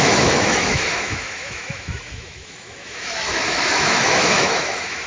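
Small sea waves breaking on the shore: one washes in right at the start and fades within about a second and a half, and a second one swells in about three and a half seconds in.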